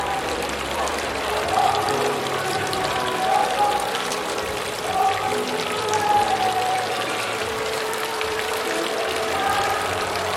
L'Aquila, Santa Maria Paganica - 2017-06-08 06-Pzza S.Maria Paganica
L'Aquila AQ, Italy, 8 June 2017, 23:00